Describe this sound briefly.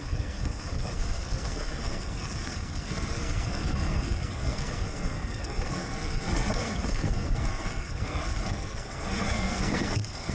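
Riding noise of a Talaria Sting MX4 electric dirt bike on rough, muddy single track: a steady noisy rumble of wind and of the bike working over the dirt.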